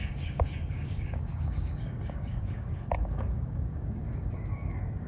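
A few short bird calls over a steady low rumble, with a sharp chirp-like sound about three seconds in.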